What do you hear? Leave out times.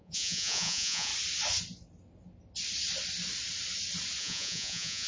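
Compressed-air paint spray gun hissing in bursts as the trigger is pulled for each pass of clear coat over car body panels. There are a few short passes.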